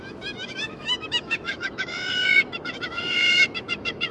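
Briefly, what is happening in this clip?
Hamerkop calling.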